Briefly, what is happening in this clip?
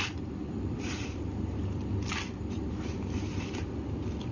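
Handfuls of dry chicken-feed pellets poured from a plastic bag into a plastic bait tray, giving several short rustles over a steady low background noise.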